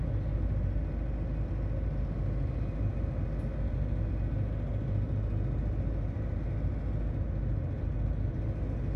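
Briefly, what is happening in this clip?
Steady engine drone with a constant hum over a low rumble.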